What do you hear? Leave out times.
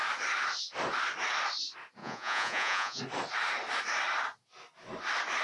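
Freshly sawn pine boards being taken off the cant on a band sawmill: a run of irregular wood-on-wood scraping and knocking noises, each short, with small gaps between them.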